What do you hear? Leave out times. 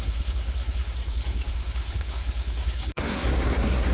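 Steady hiss of falling rain with a faint low hum.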